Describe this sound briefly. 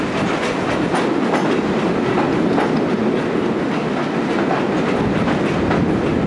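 Heritage passenger train running, carriage wheels clicking steadily over the rail joints over a continuous rumble of running noise.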